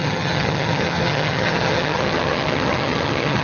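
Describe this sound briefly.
Off-road 4x4's engine running under load as it wades through a muddy water hole, with water churning and splashing around its tyres.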